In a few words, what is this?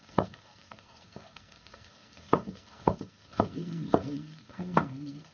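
knife chopping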